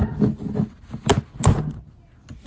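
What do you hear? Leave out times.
A plastic VideoNow disc case being handled and opened by hand: scattered clicks, knocks and scraping in several short clusters.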